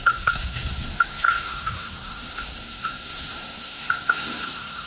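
Small bell clinking irregularly, a few high strikes at a time at one pitch, with a held ring twice. There is a soft rustle underneath.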